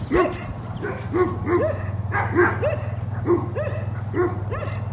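Farm dogs barking repeatedly in short, separate barks, about nine across a few seconds. It is alert barking at someone arriving.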